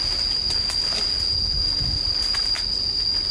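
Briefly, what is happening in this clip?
Insects droning outdoors: one steady high-pitched buzz that holds unchanged throughout.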